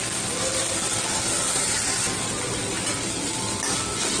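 Onions, green peas and fried peanuts sizzling in oil in a black kadhai as a metal spoon stirs them, with one sharp knock of the spoon on the pan near the end.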